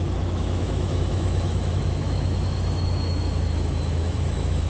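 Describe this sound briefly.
Large unsilenced motor torpedo boat engines running hard at speed, a heavy low rumble under a high turbocharger whine.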